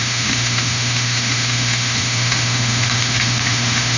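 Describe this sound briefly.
Beef steaks sizzling steadily in a frying pan, with scattered small pops and crackles. A steady low hum runs underneath.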